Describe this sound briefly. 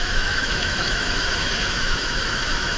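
Echoing indoor water-park din: a steady rush of pool water and play features under distant children's voices.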